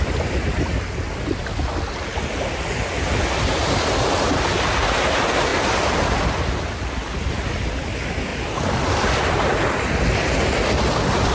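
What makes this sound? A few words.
ocean waves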